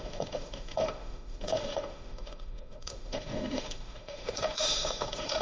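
Light plastic clicks and taps of a flathead screwdriver prying at the plastic retaining clips of a Honda Civic factory fuel pump module, with one sharper snap near the end.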